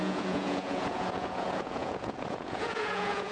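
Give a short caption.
Motorcycle engine revving hard, its pitch climbing and falling again and again.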